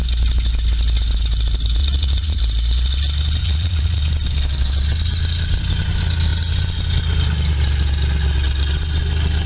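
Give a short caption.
Big-block 427 cubic-inch gasoline V8 of a 1979 Chevrolet C60 grain truck idling steadily.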